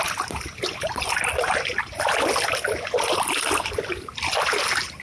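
Shallow floodwater sloshing and splashing in irregular bursts, with two sharp clicks in the first second or so.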